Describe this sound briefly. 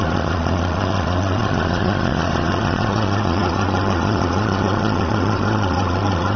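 1996 Chevrolet Caprice's V8 engine idling steadily. It keeps running on the fitted passkey bypass module with no key fault, a sign that the PCM is now enabling fuel.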